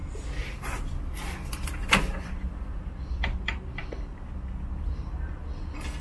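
A hydraulic jack being let down as the vehicle settles onto a jack stand: one sharp metal knock about one and a half seconds in, then a few lighter clicks, over a low steady hum.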